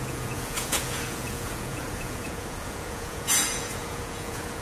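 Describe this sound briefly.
Full-servo horizontal flow wrapping machine running empty, with no product fed and so no bags being made: a steady machine hum with a faint constant tone, broken by a few sharp clacks.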